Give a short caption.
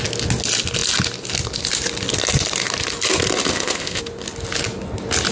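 Foil wrapper of a hockey-card pack crinkling as it is torn open by hand.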